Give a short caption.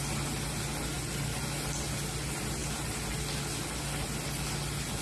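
Hot sunflower oil bubbling and sizzling steadily in a pan as a parippu vada (lentil fritter) fries, with a few faint pops and a low steady hum underneath.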